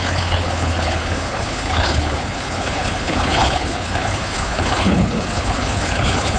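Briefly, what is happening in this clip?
Tandem-axle dump truck's diesel engine running steadily while the raised dump body is lowered on its hoist.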